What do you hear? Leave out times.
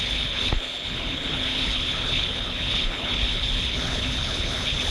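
Yamaha jet ski (personal watercraft) engine running at speed with a steady drone.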